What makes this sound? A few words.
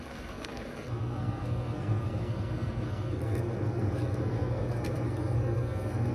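kitchen appliance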